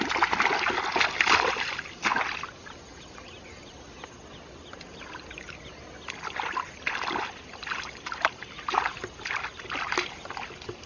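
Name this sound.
water splashing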